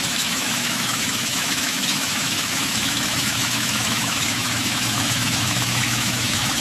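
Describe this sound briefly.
A Zoeller M98 and a SmartBot sump pump running together, pumping out two basins: a steady rush of water with a low, steady motor hum.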